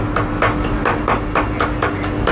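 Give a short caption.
Cleaver chopping soaked dried red chillies on a wooden chopping block.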